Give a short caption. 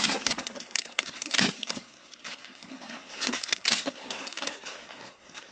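Small dry sticks snapping and crackling one after another as they are broken up by hand for kindling, with irregular sharp cracks.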